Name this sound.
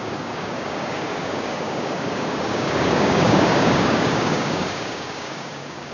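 whoosh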